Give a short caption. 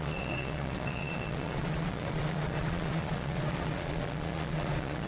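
A steady low engine hum from unloading machinery on the quay.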